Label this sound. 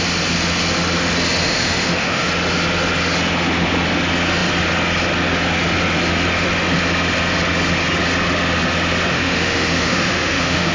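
tractor engine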